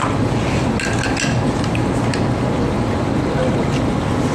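A few light plastic clicks and knocks as a white PVC pipe union is handled against the acrylic scrubber box, bunched in the first two and a half seconds. Under them runs the steady hiss of bubbling water in the aquarium sump.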